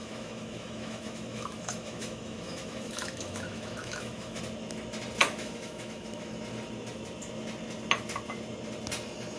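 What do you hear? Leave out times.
Tea being poured from a glass into a plastic cup, with a few sharp clicks of cups knocking on a stone countertop.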